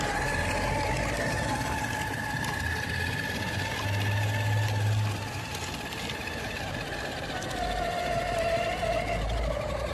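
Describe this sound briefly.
Traxxas X-Maxx RC truck's brushless electric motor whining steadily as it drives at part throttle.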